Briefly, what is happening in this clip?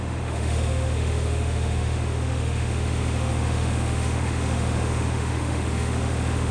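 Swaraj 963 FE tractor's diesel engine running steadily while it powers a backhoe attachment digging soil and dumping it into a trolley; the engine note shifts abruptly a few times.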